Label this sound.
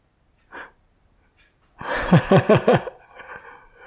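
laughter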